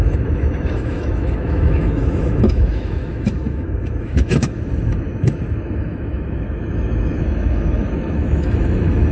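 A Nissan Leaf 30kWh driving, heard from behind the rear seat at the battery access cover: steady road and tyre rumble, with a few short knocks or rattles, the loudest a quick pair about four seconds in.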